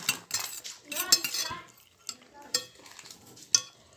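Crinkling and crackling of a plastic snack packet handled by a small child at his mouth, with scattered sharp clicks.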